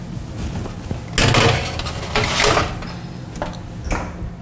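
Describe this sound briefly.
Oven door and baking sheet handled as a tray of carrots goes into the oven: a few sharp knocks and clatters.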